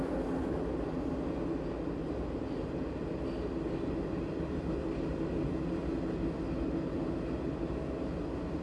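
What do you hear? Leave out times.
Interior running noise of an 81-760/761 'Oka' metro car moving through a tunnel: a steady rumble of wheels on rail with a droning hum.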